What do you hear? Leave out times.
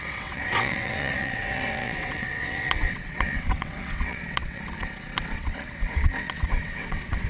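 Kawasaki KX250F four-stroke single-cylinder motocross engine running at modest revs.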